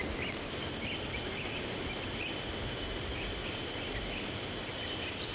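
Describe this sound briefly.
A chorus of insects trilling steadily at a high pitch.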